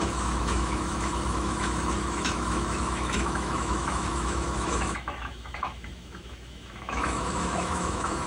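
LG TurboWash front-load washer mid-wash: a steady hum with rushing, splashing water as the drum turns and the circulation pump runs. It stops for about two seconds just past the middle, then starts again.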